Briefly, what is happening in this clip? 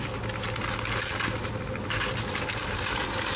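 Damp corrugated cardboard bedding and crumbly worm castings rustling and crinkling as a hand moves them in a red worm bin.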